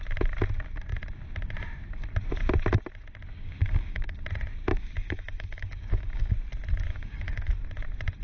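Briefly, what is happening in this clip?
Mountain bike descending a dry dirt trail: wind buffeting the bike-mounted camera's microphone as a constant low rumble, tyres rolling over dirt and loose rock, and irregular sharp clacks and rattles as the bike hits bumps.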